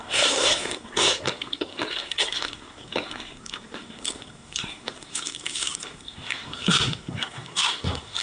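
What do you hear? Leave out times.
A person chewing and biting a spicy Thai seafood papaya salad (tam thad thale) of squid, cockles, shrimp and rice noodles, close to the microphone: wet chewing with irregular crunches and sharp clicks.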